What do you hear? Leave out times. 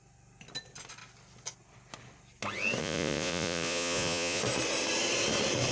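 A few light knocks and clinks.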